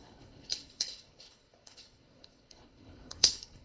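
Light clicks and taps of small objects being handled on a craft table, with one sharp click about three and a half seconds in.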